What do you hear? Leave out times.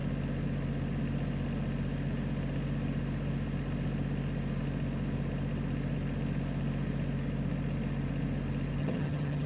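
Compact utility tractor's engine idling steadily at a constant pitch.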